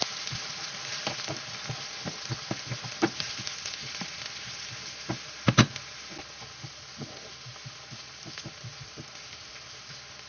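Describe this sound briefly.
Chopped onion sizzling in hot oil in a frying pan. The sizzle is loudest just after the onion goes in and slowly dies down.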